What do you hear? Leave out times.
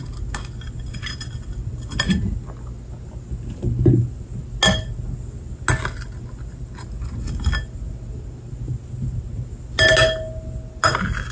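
Stainless mesh skimmer spoon clinking and tapping against a glass bowl of water while scooping out blueberries: about a dozen irregular taps, a few leaving the glass briefly ringing.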